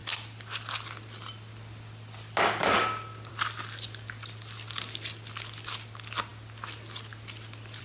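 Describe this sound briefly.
Slime being peeled from a plastic mold and squished by hand: scattered sticky pops and crackles.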